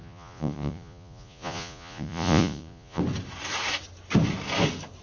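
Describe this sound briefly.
Stiff wire brush scrubbed in short back-and-forth strokes along the seam between OSB floor panels, about a dozen strokes of uneven length.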